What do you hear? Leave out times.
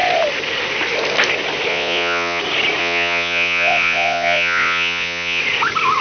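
Bird ambience: doves cooing in short repeated phrases, with other birds chirping.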